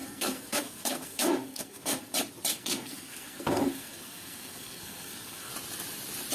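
Steel slotted spatula scraping and knocking against an aluminium kadai as instant noodles are stirred, about two to three strokes a second, with one louder knock about four seconds in. A steady hiss from the hot pan follows for a couple of seconds before the scraping starts again near the end.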